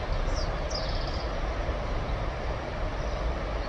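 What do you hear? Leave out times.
Steady outdoor background noise with a low rumble, and short high bird chirps now and then.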